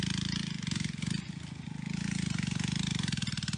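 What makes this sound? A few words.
engine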